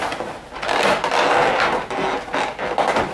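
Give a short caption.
A cardboard advent calendar door being pried and torn open by hand: cardboard scraping and rubbing, with a few sharp tearing snaps.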